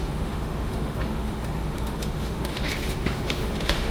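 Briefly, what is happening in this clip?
Person chewing a mouthful of pizza: small, soft wet mouth clicks scattered over a steady low background hum.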